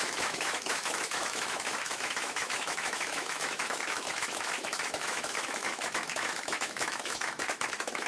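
Live audience applauding: dense, steady clapping from many hands.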